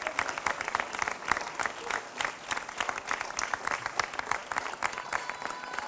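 Applause from an audience and the performers on stage: many hands clapping in a dense, steady patter.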